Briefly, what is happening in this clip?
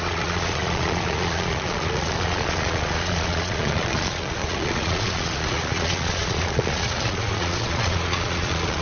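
1961 Massey Ferguson 35's 2.5-litre three-cylinder Perkins diesel running steadily under load as it pulls a Ransomes plough through stubble. Wind buffets the microphone.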